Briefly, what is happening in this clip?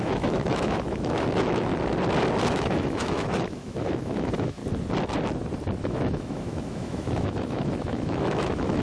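Strong, gusty wind buffeting the microphone.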